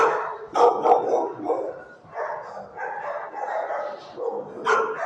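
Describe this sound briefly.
Several dogs barking and yipping over one another without pause in a shelter kennel block, the barks echoing off the hard walls.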